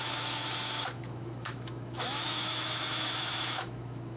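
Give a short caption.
Handheld electric drill with a tiny 0.08 cm bit running steadily as it drills a hole through a graphite plate.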